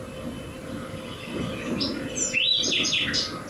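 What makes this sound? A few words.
songbird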